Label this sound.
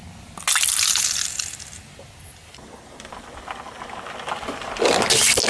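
crushing cups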